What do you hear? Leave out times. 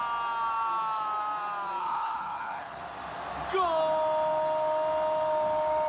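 A football commentator's drawn-out goal cry, 'gooool', held in long breaths. Each held note slides slowly down in pitch.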